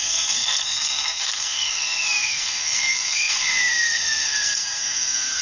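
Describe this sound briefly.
Small model steam turbine (Karsten Gintschel "Tornado") spinning at high speed: a high, drill-like whine over a steady hiss. The whine sinks slowly in pitch.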